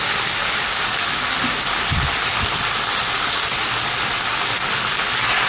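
Rice sizzling steadily as it fries in oil with onion in a pot, being toasted until golden before the broth goes in. Near the end there is a brief scrape of it being stirred.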